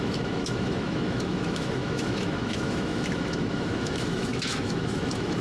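Steady low hum of a car's engine and ventilation running inside the cabin, with scattered small clicks and smacks of eating and handling food, the loudest a short crackle about four seconds in.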